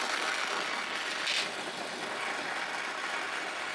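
Victor oxy-fuel torch with a number one welding tip, run soft, its flame hissing steadily while heating a brazing joint. The sound is briefly louder about one and a half seconds in.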